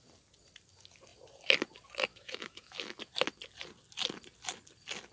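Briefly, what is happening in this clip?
Goat chewing a piece of raw carrot.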